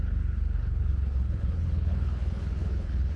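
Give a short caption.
Motor vehicle engine running close by in street traffic.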